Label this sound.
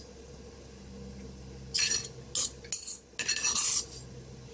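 spoon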